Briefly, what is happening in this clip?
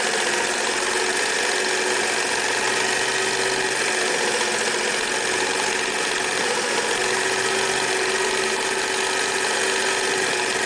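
Electric Singer 99K sewing machine running steadily and stitching through denim, its motor hum mixed with the rapid chatter of the needle bar.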